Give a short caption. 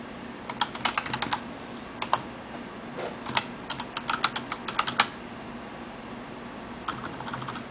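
Computer keyboard being typed on in short, irregular bursts of keystrokes with pauses between words, over a steady low hum.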